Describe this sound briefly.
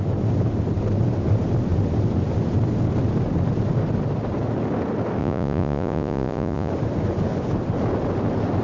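A small boat's motor running steadily, with river water rushing along the hull.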